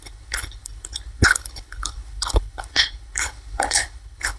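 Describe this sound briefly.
Thick pink slime being pulled out of a glass jar and stretched by hand, making irregular sticky clicks and pops, a few of them sharper and louder than the rest.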